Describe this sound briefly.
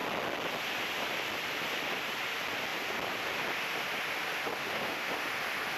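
Steady rush of airflow over an onboard camera on a turbine-powered RC model jet in flight.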